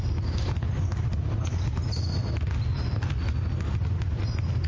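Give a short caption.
Several basketballs being dribbled at once on a gym floor, a quick irregular patter of bounces, with short high squeaks from shoes on the court over a steady low hum.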